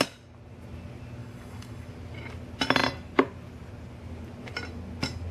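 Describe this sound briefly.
Hand hammer striking a glowing-hot steel bar on an anvil, each blow sharp and ringing.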